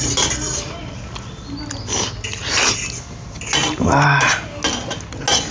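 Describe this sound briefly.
Metal spoons and forks clinking and scraping on metal plates as two people eat noodles, in irregular clicks.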